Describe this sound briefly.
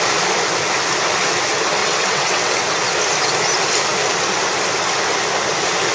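River rapids rushing steadily: a continuous wash of whitewater around a kayak riding standing waves.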